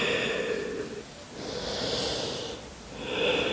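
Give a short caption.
A woman breathing audibly in a yoga forward fold.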